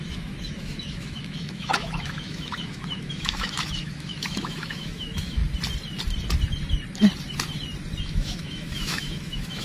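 Rustling and brushing of shrubs with irregular clicks and low rumbles, over a steady low hum and a rapid high chirping in the background.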